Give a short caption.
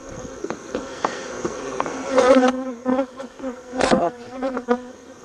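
Honeybees buzzing around an open hive, with individual bees flying close past so that the hum swells and fades several times. A few short wooden knocks come as a frame is set down into the hive box.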